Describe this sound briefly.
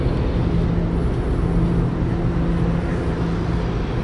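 Steady low engine or machinery hum over outdoor city background noise, with no single event standing out.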